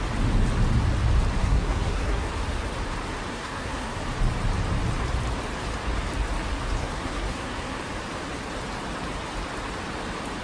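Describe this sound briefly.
Steady rain falling, with low rolls of thunder through it.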